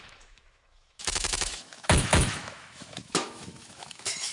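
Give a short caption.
Bursts of automatic gunfire in a firefight.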